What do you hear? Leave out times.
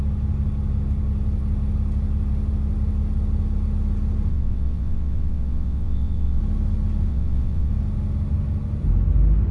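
Diesel engine and drivetrain of an ADL Enviro 400 double-decker bus, heard from inside the passenger saloon.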